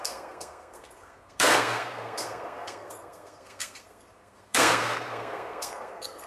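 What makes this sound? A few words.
pistol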